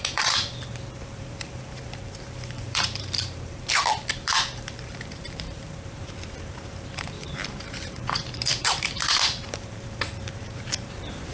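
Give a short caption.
Clear sticky tape being pulled off a dispenser and torn, mixed with rolled paper tubes rustling and crinkling as they are handled and wrapped, in short sharp bursts with quiet handling between.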